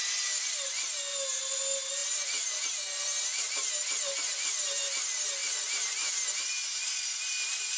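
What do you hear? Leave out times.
An angle grinder grinding the edge of a small steel plate, its whine wavering up and down as the disc bites and eases off.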